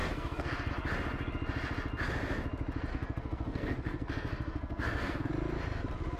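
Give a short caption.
Single-cylinder engine of a VOGE 300 Rally adventure motorcycle running at low revs with a fast, even pulse, as the bike is manoeuvred on a loose-stone slope.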